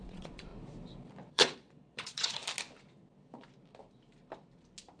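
Handling and movement sounds: one sharp click about one and a half seconds in, a short burst of rustling just after, then a few light taps about every half second.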